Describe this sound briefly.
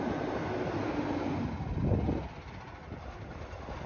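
Side-loading garbage truck's diesel engine running and revving as its hydraulic arm lifts a wheelie bin, tips it into the hopper and lowers it, with rising and falling whines from the hydraulics.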